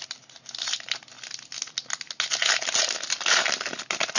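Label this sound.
pack wrapper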